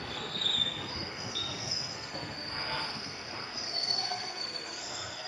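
Indian Railways passenger coaches rolling past a platform as the train comes in to stop, wheels squealing in several high overlapping tones over a steady running rumble.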